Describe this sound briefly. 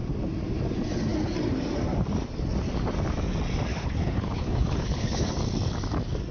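Steady wind noise buffeting the microphone while moving along a road, with road and vehicle noise underneath.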